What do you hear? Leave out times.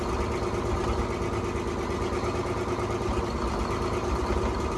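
Detroit Diesel two-stroke diesel engine idling steadily, running after its stuck injectors and fuel rack were freed.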